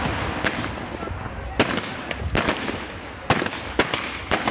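Mock battle gunfire and pyrotechnic bangs: about a dozen sharp blank shots and bangs at uneven intervals, over a low rumble, with a charge going off right at the start.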